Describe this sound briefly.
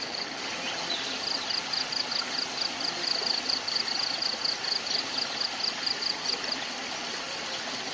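Shallow stream water running steadily.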